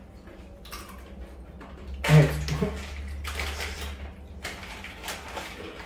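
Crinkling plastic snack bag as a hand rummages in it for sweet potato chips, in irregular rustling spells. About two seconds in there is a short, louder voice-like sound.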